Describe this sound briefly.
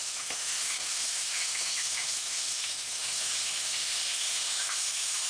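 Flour-coated fish fillets frying in hot oil in a frying pan.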